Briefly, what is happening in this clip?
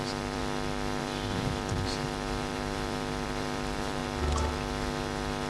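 Steady electrical mains hum through the altar microphone's sound system, with a few faint, brief soft knocks.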